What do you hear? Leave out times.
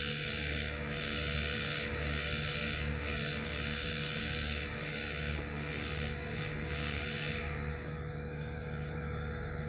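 Steady buzzing hum of a pneumatic engraving handpiece driving a graver into a steel gun frame, with a constant mid-pitched tone over hiss.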